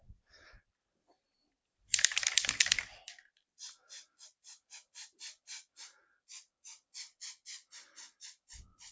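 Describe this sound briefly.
Hand work on paper at a table.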